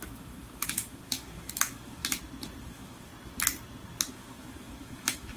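A cat's claws tapping and scratching on a cardboard box as it paws along the top toward a cucumber, in about a dozen light, irregular clicks.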